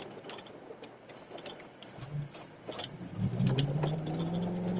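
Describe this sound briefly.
Truck engine revving in surges as it is driven through mud.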